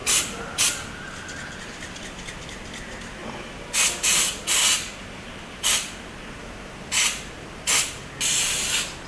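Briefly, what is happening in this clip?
Aerosol choke and carb cleaner sprayed onto engine oil strainers to clean them: a series of short hissing spurts.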